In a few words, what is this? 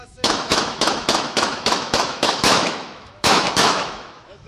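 gunshot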